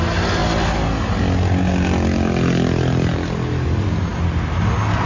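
Road traffic passing close by: vehicle engines humming with tyre noise, one engine growing loudest about two seconds in.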